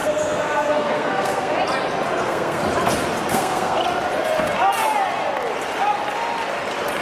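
Fencers' shoes squeaking and stamping on the piste during a foil bout, with short gliding squeaks, the loudest just past the middle, and scattered sharp clicks. A steady murmur of voices from a large indoor hall runs underneath.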